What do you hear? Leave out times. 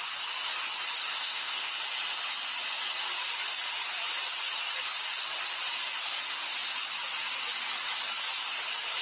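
Row of vertical fountain jets splashing back into a pool: a steady, unbroken rush of falling water.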